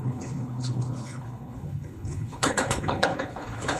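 Light clicking and scraping of hands handling a riding mower's drive belt and pulleys, with a quick cluster of clicks a little past halfway and another click near the end, over a steady low hum.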